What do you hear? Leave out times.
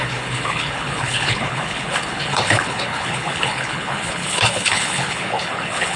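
Buko salad with gulaman cubes and cream being stirred and folded in a stainless steel bowl with two spoons: a soft, steady wet squelching, with a few sharp clinks of spoon on the bowl.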